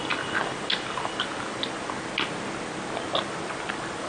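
Eating by hand from a steel plate: fingers mixing rice with hilsa-head curry make scattered small clicks and wet smacks, the loudest two about a second in and a little past the middle, and a mouthful goes in near the end.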